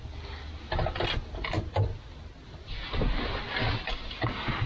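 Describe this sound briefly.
Scattered sharp clicks and knocks with rustling as parts are handled, in two clusters.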